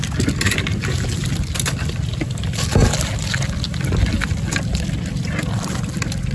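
A wet heap of bag-net catch, live crabs among small fish, snail shells and leaves, crackling with faint scattered clicks and ticks over a low steady rumble. A single sharp knock stands out about three seconds in.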